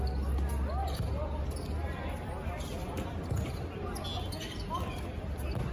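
Dodgeballs hitting the court and players during play: three sharp thuds about two seconds apart, amid players' calls and chatter.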